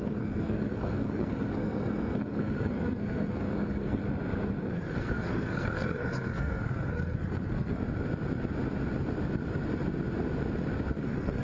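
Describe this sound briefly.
Electric motor and propeller of a GWS Slow Stick RC airplane running in flight, heard from a camera on the airframe, with wind rushing over the microphone.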